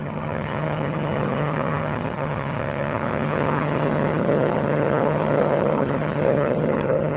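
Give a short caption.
Boeing 777-300ER's GE90 jet engines at approach power as the airliner comes in on final approach, a steady jet rumble that grows louder throughout.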